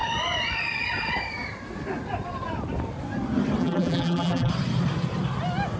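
Mine-train roller coaster running on its track: a burst of several high, excited rider voices near the start, then a low rumble of the train's wheels that builds from about halfway and carries on as the cars come out into the open.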